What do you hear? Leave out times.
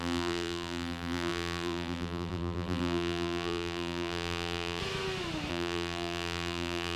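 A motorcycle engine revved in a long run of quick blips.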